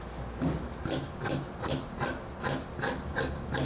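Scissors cutting through several layers of folded fabric: a series of sharp, evenly spaced snips, about two or three a second, starting about half a second in.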